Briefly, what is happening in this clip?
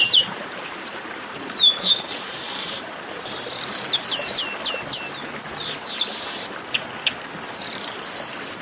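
Chestnut-capped blackbirds singing.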